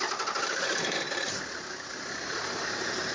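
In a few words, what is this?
vehicle engine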